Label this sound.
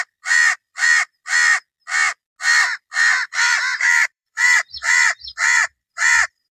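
crow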